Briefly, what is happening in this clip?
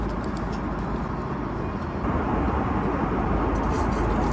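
Airliner cabin noise: a steady drone of engine and air rush, with a few light clicks.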